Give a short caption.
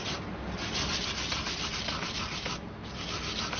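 A peeled white root rubbed quickly back and forth on a flat stainless-steel grater.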